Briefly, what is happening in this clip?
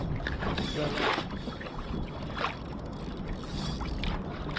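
Water splashing against a kayak's hull, over a steady low rumble of wind on the microphone, with irregular sharp knocks and splashes.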